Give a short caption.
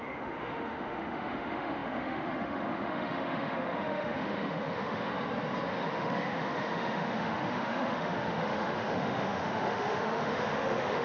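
Landing Embraer regional jet's twin turbofan engines on approach with gear down.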